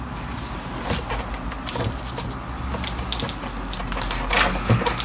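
Hands fitting a strap around a small battery pack: light, scattered rustling and scratching with small ticks, a couple a little louder near the end.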